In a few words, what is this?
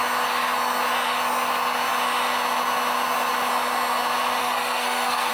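rotary tool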